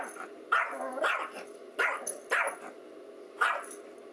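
Small Yorkshire terrier barking at its own reflection in a mirror, taking it for another dog: about seven short, sharp barks at uneven intervals.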